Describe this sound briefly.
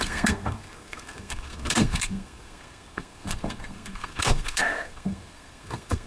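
Hand staple gun snapping as birch bark is stapled to a log cabin ceiling.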